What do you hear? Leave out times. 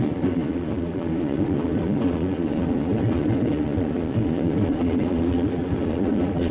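Electric commuter train running along the track, heard from inside the car: steady rumble and irregular clatter of the wheels over rail joints under a steady hum.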